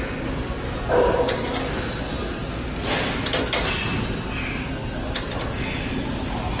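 Gym cable machine being worked through repeated ankle-strap kickbacks: the weight stack and pulley knock and slide every second or two over a steady low hum.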